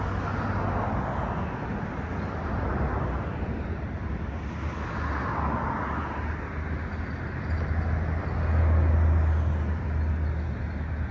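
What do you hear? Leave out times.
Steady road traffic from a freeway beyond a sound wall.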